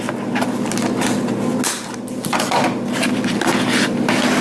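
Scissors slitting the packing tape on a small cardboard box, then the cardboard lid being handled and lifted: a few sharp clicks and scrapes, the sharpest about two seconds in.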